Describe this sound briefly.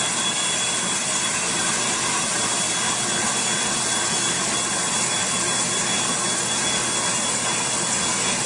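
Water-well drilling rig running steadily as its drill rod bores down into the ground.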